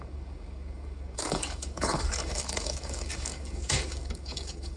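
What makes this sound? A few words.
footsteps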